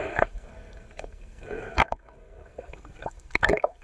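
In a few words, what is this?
water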